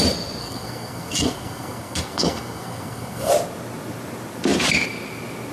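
Fencing blades clashing: about six sharp metallic strikes at uneven intervals, some ringing briefly, the loudest two just after the start and about five seconds in.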